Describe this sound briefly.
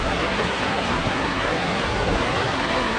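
Shallow mountain stream rushing steadily over rocks and stones.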